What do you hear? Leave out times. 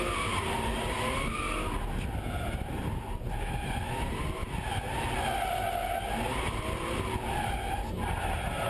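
BMW E36 M3's straight-six engine revving up and down, heard from inside the cabin, with the tyres skidding and squealing as the car drifts from corner to corner.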